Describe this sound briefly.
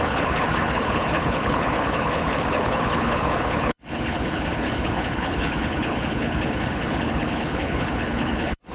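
Class 35 Hymek diesel-hydraulic locomotive's engine running close by, heard in several short clips that cut off abruptly one after another, with a steady whine over the engine in some of them.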